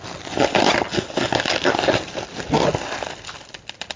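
Clear plastic packaging bag crinkling in the hands, a run of irregular crackles that dies away near the end.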